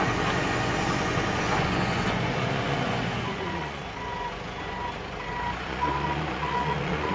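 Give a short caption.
JCB 3CX backhoe loader's diesel engine running as the machine manoeuvres.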